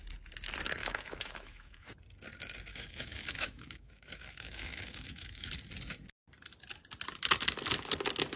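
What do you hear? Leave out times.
Kinetic sand being squeezed and crushed in the hands and crumbling apart.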